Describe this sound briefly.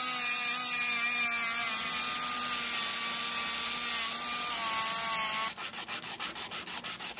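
A few light clicks and taps.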